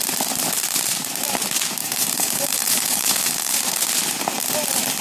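Ground fountain firework spraying sparks, giving a dense, steady crackle of many small sharp pops. It eases briefly about four seconds in, then picks up again.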